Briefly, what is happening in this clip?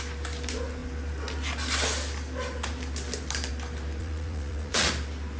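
Scattered knocks and scrapes of a plastic laundry basket on a wooden floor as a baby monkey climbs on it and pushes it, over a steady low hum.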